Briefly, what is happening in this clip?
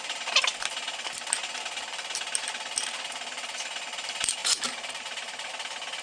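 Ratchet spanner clicking as it turns a nut on the valve of a Massey power hammer, clamped in a vise. Scattered light metal clicks and clinks follow as the valve parts are handled.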